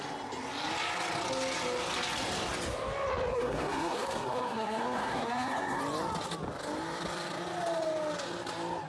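Drift car sliding with its engine revving and its tyres squealing and skidding; the engine note rises and falls as the throttle is worked, loudest through the middle of the slide.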